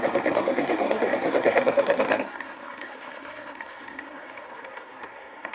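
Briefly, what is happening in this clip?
A 16 mm end mill on a mini mill cutting brass: the dense, steady cutting noise of a light facing pass across a bearing half.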